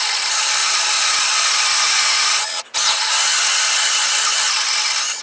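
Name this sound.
cordless drill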